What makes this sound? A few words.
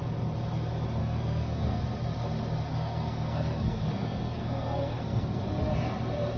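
rumble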